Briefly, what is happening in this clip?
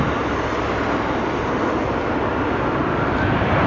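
Airbus A321 airliner's CFM56 jet engines running during landing rollout and taxi.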